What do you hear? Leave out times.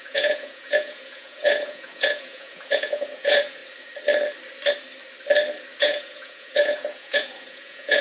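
Cotswold Heritage model beam steam engine running slowly on live steam.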